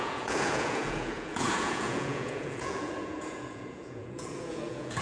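Badminton rackets striking a shuttlecock in a doubles rally, sharp cracks that ring out in a large hall: two hits in the first two seconds, then several more near the end.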